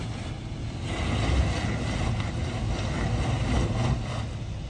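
Suzuki JB74 Jimny's 1.5-litre four-cylinder engine running at low speed off-road, a steady low rumble. A louder hiss of wind and tyre noise swells from about a second in and eases near the end.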